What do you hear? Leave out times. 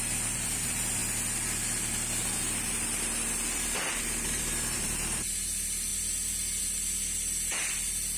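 Paint-spraying equipment running: a steady high hiss over a constant mechanical hum, with a few faint clicks.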